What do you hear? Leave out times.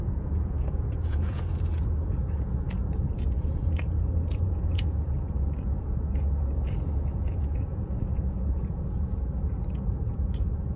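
Close-up chewing of a crispy fried chicken sandwich with onion rings and bacon, with many small crunching clicks, over a steady low rumble in a car's cabin.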